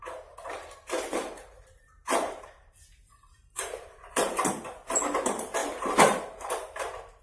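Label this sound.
motorbike frame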